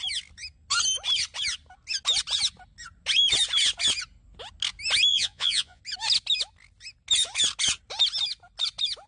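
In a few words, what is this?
parakeet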